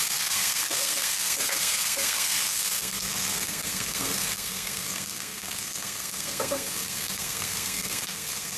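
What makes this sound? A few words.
frying pan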